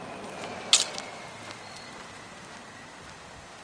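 Footsteps on an asphalt road with one sharp click about a second in.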